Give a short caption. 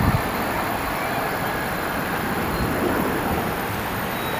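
EF65 2000-series electric locomotive rolling slowly through the depot yard, heard as a steady, even noise.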